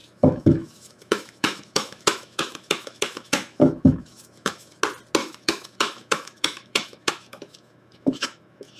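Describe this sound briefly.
Tarot cards being shuffled by hand.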